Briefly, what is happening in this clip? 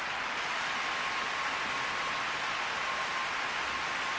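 Large arena crowd applauding: dense, even clapping that holds at one level throughout.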